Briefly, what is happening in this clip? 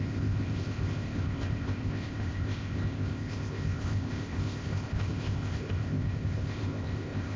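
Freight cars (tank cars and a covered coil car) of a CP freight train rolling past at steady speed, a continuous rumble of steel wheels on rail. Faint steady high tones ride over it.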